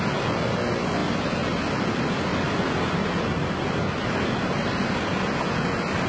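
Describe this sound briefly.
Massed motor scooters riding past, many small engines running together in a steady, even wash of engine and road noise.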